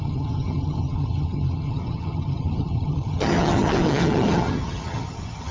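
Heavy truck's diesel engine running steadily. About three seconds in, a sudden loud rushing noise breaks in, then fades away over a second or two.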